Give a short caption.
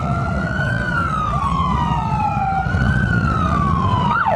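Several emergency vehicle sirens sounding at once.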